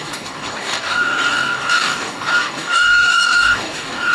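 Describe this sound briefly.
Belt-driven wire-coiling machine winding metal wire onto a rotating mandrel, with a running rattle of clicks and knocks.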